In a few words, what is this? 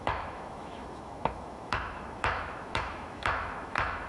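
wooden stake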